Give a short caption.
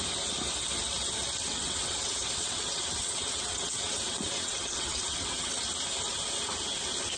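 Cassava slices shallow-frying in oil in a frying pan: a steady sizzle, with a few faint clicks as the pieces are turned with chopsticks.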